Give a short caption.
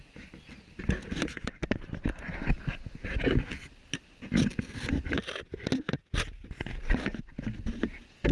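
Giant otters swimming close around an underwater camera.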